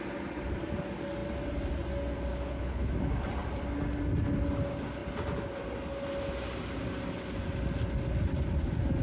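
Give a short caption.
Kobelco SK200 hydraulic excavator working: its diesel engine runs steadily under load with a constant whine, swelling a few times as it dumps mud into a dump truck and swings back to dig.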